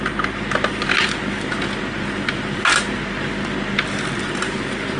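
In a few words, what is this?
plastic housing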